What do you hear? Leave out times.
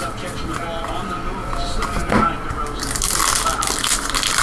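A trading-card pack wrapper being torn open and crinkled by hand.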